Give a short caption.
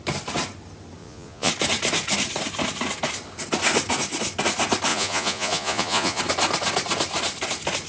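Horsehair shoe brush swept rapidly back and forth over leather shoes.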